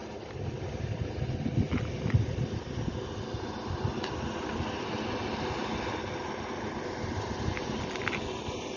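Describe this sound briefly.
Steady road and engine noise of a moving car, heard from inside the car, with a few faint ticks.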